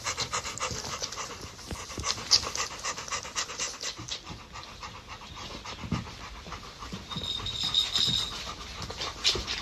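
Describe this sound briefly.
Six-week-old Labrador puppies nursing from their mother.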